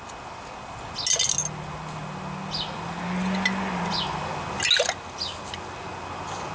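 Small metal carburetor parts clinking against a glass jar as they are dropped into carburetor cleaner. There are two sharper clinks, about a second in and about four and a half seconds in, with a few light ticks between them. A low hum sits underneath.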